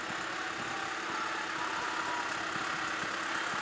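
Farm tractor's diesel engine running steadily at low revs as it pulls a trailer slowly past, getting a little louder after the first second.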